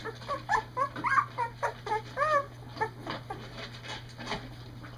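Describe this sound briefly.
Newborn Llewellin setter puppies, eyes not yet open, squeaking and whimpering in many short high calls.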